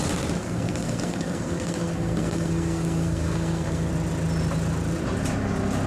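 Euro 5 Alexander Dennis Enviro200 Dart bus with an Allison automatic gearbox, heard from inside the saloon while under way: the engine and driveline run with a steady pitched whine that shifts and climbs about five and a half seconds in. There is a brief hiss near the start.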